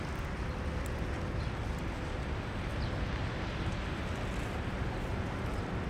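Steady city street ambience: an even, low rumble of traffic with no distinct events.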